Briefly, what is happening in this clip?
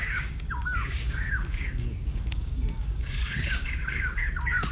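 A bird calling in rapid series of short chirps, in several bouts.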